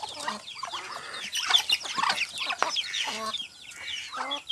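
A flock of chickens clucking and chirping in many short, overlapping calls as they crowd around to be fed corn.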